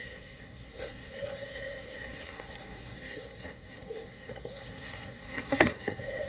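Unpacking by hand in a cardboard box: plastic packaging crinkling and rustling with small knocks, and one sharp clack a little past five and a half seconds in, the loudest sound, as the adapter board and its ribbon cable are lifted out.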